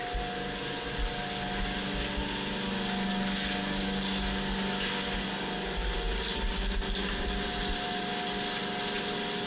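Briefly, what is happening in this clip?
Quad chairlift's terminal machinery running with a steady hum as the chair rolls through the terminal.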